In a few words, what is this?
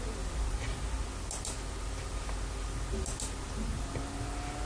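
clicks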